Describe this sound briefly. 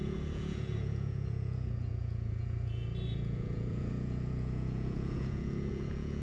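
Bajaj Dominar 250's single-cylinder engine running as the bike is ridden at low city speed, its pitch rising and falling with the throttle.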